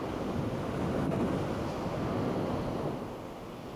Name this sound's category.
Soundscapes > Nature